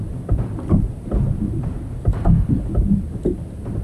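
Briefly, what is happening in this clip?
Water slapping against a small boat's hull in a series of irregular low knocks and thumps.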